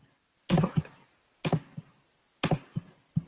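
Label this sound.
computer keyboard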